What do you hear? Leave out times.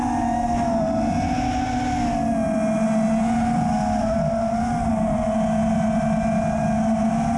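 FPV racing quadcopter's brushless motors and propellers whining at a steady cruising throttle.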